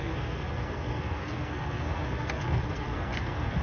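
Steady low rumble of idling diesel semi-truck engines, with a few faint clicks from the door handle and latch being tried.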